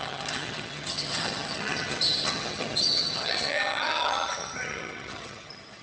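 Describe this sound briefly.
Men talking close by in a large, echoing gym, over a basketball being dribbled and bounced on the hardwood court during a game.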